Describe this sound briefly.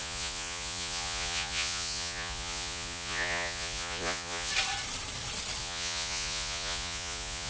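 Garden hose spray wand spraying water onto the ground, a steady hiss that starts suddenly and swells a little as the spray moves. The water is washing sand off the ground.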